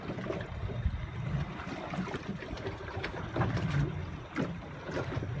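Water sloshing against a small open panga boat's hull at sea, over a steady low rumble, with scattered light knocks.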